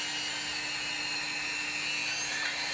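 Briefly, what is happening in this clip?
Hougen HMD 925 magnetic drill running under power feed, its annular cutter boring down through a steel I-beam: a steady motor hum and whine over the noise of cutting.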